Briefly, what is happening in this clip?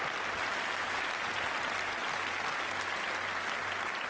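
A large audience applauding in a packed hall.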